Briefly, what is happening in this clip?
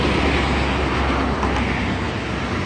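Road traffic passing: a continuous rumble of vehicle engines and tyres that swells and fades.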